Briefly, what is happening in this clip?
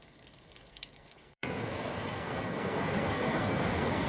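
Rushing water of a mountain creek in a series of short clips.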